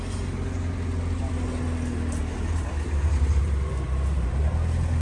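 Low, steady rumble of a motor vehicle's engine running, growing louder in the second half.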